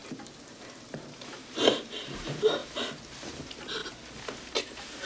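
A woman weeping quietly: a few soft sobs and sniffs.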